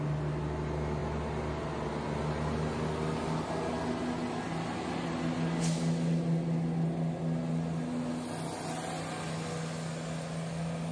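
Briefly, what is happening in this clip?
Class 170 Turbostar diesel multiple unit's underfloor diesel engines running steadily at a station platform, heard across several clips.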